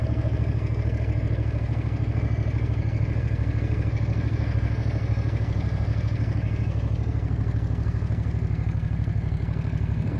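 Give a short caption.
Suzuki M800's V-twin engine idling steadily.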